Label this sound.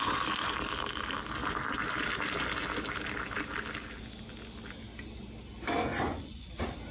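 pouring water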